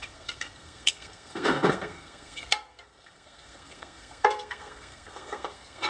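Sheet-metal parts of a dismantled bandsaw being handled on a concrete floor: a string of light clinks and scrapes, then a louder clank about four and a half seconds in that rings briefly as a metal plate is set down.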